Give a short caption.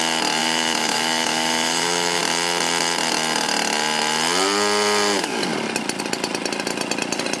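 Small combustion engine of a radio-controlled model aircraft running. It starts as a rapid buzzing.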